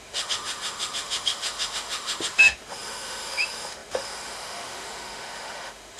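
Small wheeled robot's electric gear motors whirring as it drives over carpet, pulsing about five times a second, then a steadier whine in the middle. A sharp click about two seconds in.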